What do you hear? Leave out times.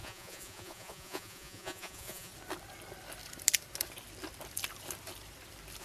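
Close-up eating sounds: irregular crisp crunches and wet mouth clicks from chewing crunchy green papaya salad with sticky rice.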